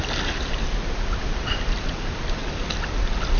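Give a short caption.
Water lapping and sloshing around a kayak, with a steady low rumble on the microphone and a few small ticks.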